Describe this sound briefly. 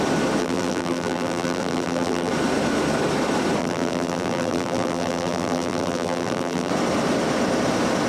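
Strecker sheeter, a reel-to-sheet cutting machine, running: a steady, loud machine noise with a faint high whine held on one note.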